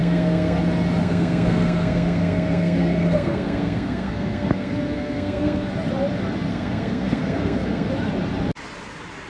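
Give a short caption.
Fire brigade turntable ladder truck running in a busy street.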